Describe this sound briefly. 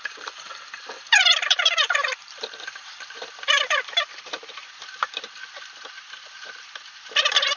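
Metal spoon scraping and knocking in a pot of hot water in short squeaky bursts as boiled eggs are lifted out into a strainer.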